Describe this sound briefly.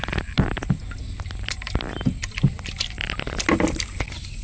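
Water splashing, with scattered knocks and clicks, as a ring net and a catch of shrimp and an eel are handled in a bucket of water.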